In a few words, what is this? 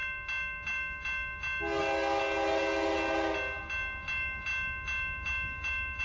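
train horn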